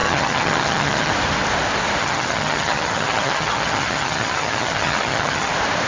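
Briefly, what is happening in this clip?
Heavy rain pouring down steadily, with water streaming off a roof edge; an even, unbroken hiss.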